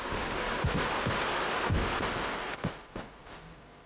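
Creek water running over rapids, an even rushing noise, with a few low knocks of the camera being handled; the rushing fades away about three seconds in.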